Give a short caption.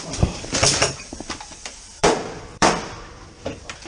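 Airsoft pyrotechnic grenade.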